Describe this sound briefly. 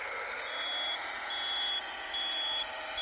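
A 1/14-scale RC hydraulic wheel loader working.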